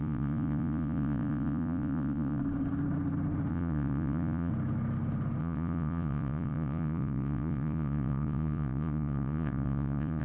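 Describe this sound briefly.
Harley-Davidson Street Glide's Milwaukee-Eight 107 V-twin engine running steadily at low revs, with a few slight rises and falls in pitch.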